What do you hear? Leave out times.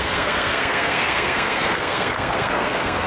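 Surf washing against the rocks of a jetty, with wind buffeting the microphone.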